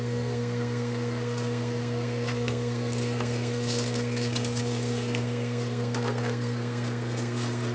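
Light clicks and clinks of small plastic toy dishes and spoons being handled, sparse at first and more frequent from about three and a half seconds in, over a steady low hum.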